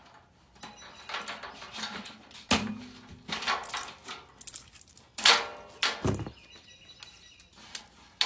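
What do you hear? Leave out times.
Scattered clicks, clinks and knocks of a hand tool and wiring against a furnace blower's sheet-metal housing as the blower motor's wires are worked loose.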